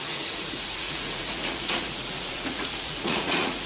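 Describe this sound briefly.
Paint-can filling machine running: a steady mechanical hiss and hum, with a few sharp knocks and clacks.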